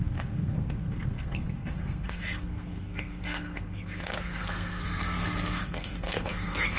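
Plastic bag of pork-skin crackers being handled and opened: crinkling and rustling with sharp clicks, starting about four seconds in.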